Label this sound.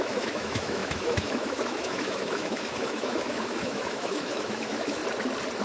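stream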